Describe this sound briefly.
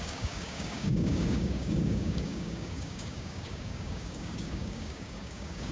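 Thunder.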